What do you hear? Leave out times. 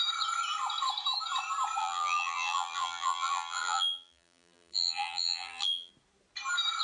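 Recorded nature sounds played through a small clock speaker, with no deep bass, switched track to track from the buttons.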